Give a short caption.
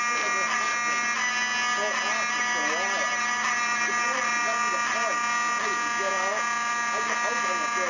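Apartment building fire alarm sounding continuously as a steady, unbroken buzzing tone, set off by smoke from a pot of ramen left cooking on the stove.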